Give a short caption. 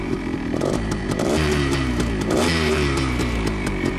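1975 Yamaha DT175's single-cylinder two-stroke engine on a cold start: a few faint clicks.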